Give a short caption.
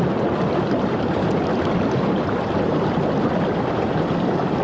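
Rushing water of a stream or river.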